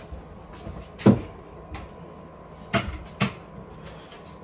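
Sharp knocks of kitchen things being handled and set down, such as a shaker put back and a cupboard door shut. The loudest comes about a second in, with two more about three seconds in.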